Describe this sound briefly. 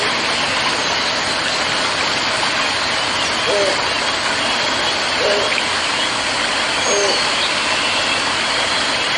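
Outdoor ambience.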